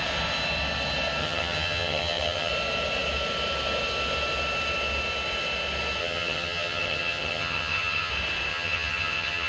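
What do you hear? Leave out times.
Jet trainer's turbofan engine (L-39 Albatros) whining steadily at low power while taxiing in and stopping.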